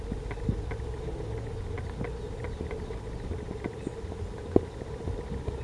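Steady low background rumble with a constant hum, broken by scattered light clicks, the sharpest a little under half a second in and about four and a half seconds in.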